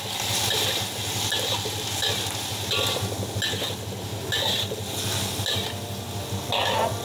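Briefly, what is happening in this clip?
Green vegetables stir-frying in a wok.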